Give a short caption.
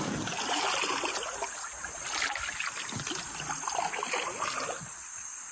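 Kayak paddles dipping and splashing in the water at an irregular pace, with a few sharp knocks. A steady high-pitched drone continues behind them.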